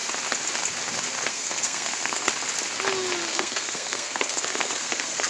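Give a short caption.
Heavy thunderstorm rain mixed with hail falling on the trees and ground: a steady loud hiss with many sharp ticks of individual hailstones and drops striking.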